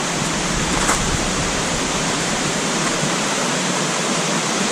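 Steady rushing hiss of flowing water, even and unbroken.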